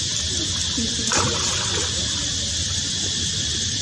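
Forest ambience: a steady high insect drone, with a few faint short squeals from a macaque in the first second and a half, the sharpest about a second in.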